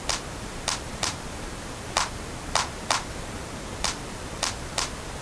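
Steady pink noise playing as a reference bed, with a drum-machine clap sample hitting nine times over it in a repeating pattern, some of the hits in quick pairs. The clap is being EQ'd against the noise so that its over-prominent frequency band stops sticking out.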